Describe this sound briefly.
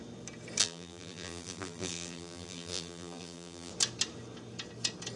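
Light metal clinks and clicks of a camshaft seal puller's parts being handled and fitted by hand.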